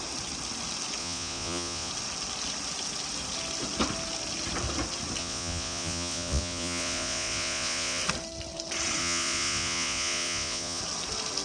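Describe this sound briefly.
Water from a garden hose with a hose-end soap sprayer, hissing steadily as it splashes onto a gas grill's metal lid and panels.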